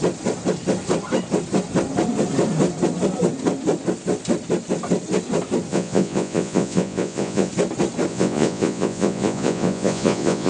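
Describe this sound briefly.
W.G. Bagnall saddle-tank steam locomotive heard from its cab side.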